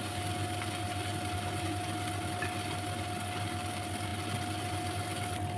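Steady motor hum with a constant mid-pitched whine, over a light hiss from chicken frying in the pan.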